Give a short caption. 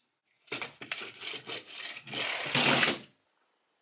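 Hard plastic parts of a DX X Train Thunder toy train clicking and snapping as it is folded into shape, many separate clicks.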